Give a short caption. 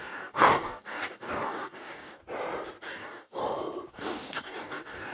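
A man breathing hard from exertion.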